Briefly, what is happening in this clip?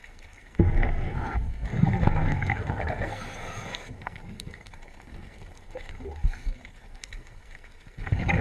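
Scuba diver breathing through a regulator underwater.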